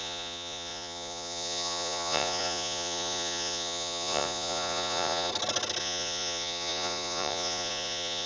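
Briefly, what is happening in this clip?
Scroll saw running, its reciprocating blade cutting through a wooden board with a steady fast chatter and a few sharper knocks.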